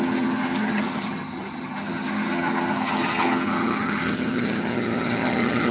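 Homelite UT13124 corded electric lawn mower running with a steady motor hum, its pitch dipping briefly about a second in and then recovering. Near the end the motor is switched off and spins down to a stop, its hum falling in pitch.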